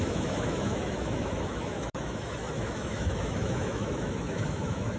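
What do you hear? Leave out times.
Small ocean waves breaking and washing up a sandy beach.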